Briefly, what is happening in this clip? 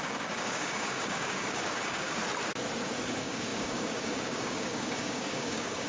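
Shallow rocky stream running and trickling steadily over stones.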